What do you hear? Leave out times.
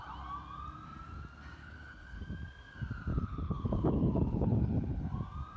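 Ambulance siren wailing in slow rising and falling sweeps.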